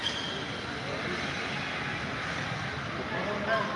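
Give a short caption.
Voices calling out across a large echoing sports hall, with occasional thuds of the ball struck by power wheelchairs.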